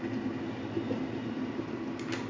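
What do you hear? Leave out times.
Chopped okra slid off a cutting board into a non-stick frying pan.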